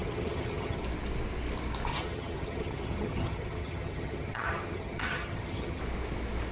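Metal spoon clinking against a small stainless-steel saucepan: two sharp clinks about four and a half and five seconds in, with a fainter tap around two seconds in.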